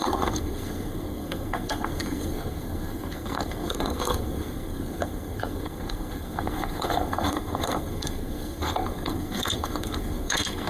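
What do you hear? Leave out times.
Scattered light clicks and plastic rattles from a Phillips screwdriver working screws out of a Roomba 550's plastic bottom plate, with hands handling the plate.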